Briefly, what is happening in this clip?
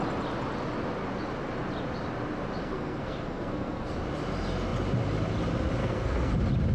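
Steady rumble of vehicles running.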